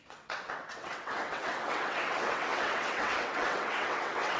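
Audience applauding: many hands clapping, starting about half a second in and quickly building to loud, steady applause.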